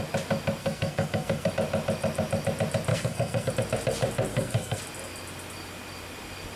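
Fiberglass resin glugging out of a tilted plastic container as it is poured: a fast run of glugs, about seven a second and growing louder, that stops abruptly a little after four and a half seconds in.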